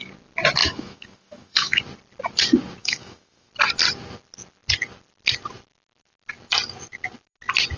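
Close-up chewing and wet mouth smacks of someone eating roast chicken by hand, biting meat off the bone. A sharp smack comes about once a second, with short quiet gaps between.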